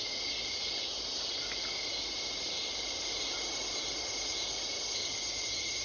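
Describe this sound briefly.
Insects calling.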